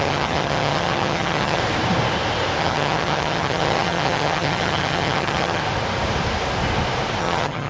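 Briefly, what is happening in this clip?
A train moving on the station tracks.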